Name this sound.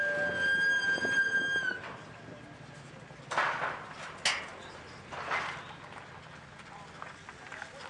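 high tone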